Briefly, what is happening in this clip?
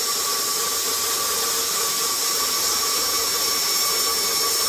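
Table saw running at full speed with a steady high whine while a thin wooden strip is crosscut against the miter gauge.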